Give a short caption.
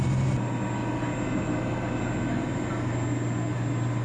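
Passenger motorboat's engine running steadily under way, a continuous low drone.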